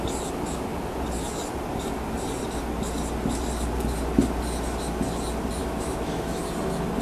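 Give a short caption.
Marker pen writing on a whiteboard: faint, short repeated strokes.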